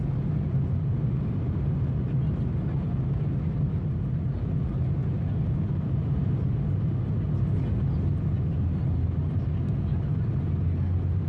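Embraer E175 jet at takeoff thrust heard from inside the cabin during the takeoff run: its two GE CF34 turbofans make a loud, steady rumble and roar. Near the end the low drone shifts lower in pitch.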